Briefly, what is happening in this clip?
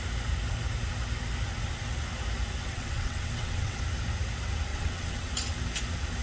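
Wind on the phone's microphone.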